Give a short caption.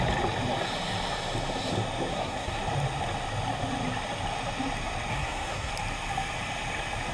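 Scuba diver's breathing heard through an underwater camera.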